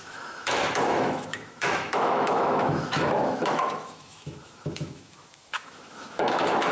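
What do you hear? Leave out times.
Small hand hammer tapping a sheet-steel rust-repair patch into the rear window frame of a 1970 Chevrolet El Camino.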